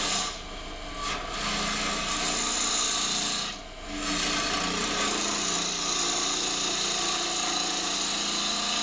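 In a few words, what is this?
wood lathe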